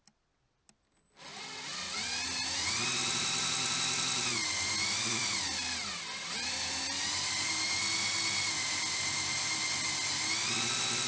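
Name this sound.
electric motor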